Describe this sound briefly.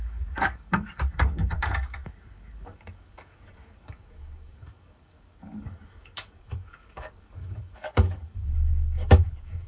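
Scattered clicks and light knocks of an Allen key working the terminal bolts and of the spot welder's metal casing and front panel being handled during disassembly.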